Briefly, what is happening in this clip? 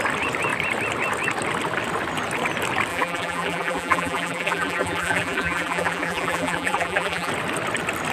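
Mountain stream flowing and babbling steadily over rocks, an even rushing trickle with no pauses.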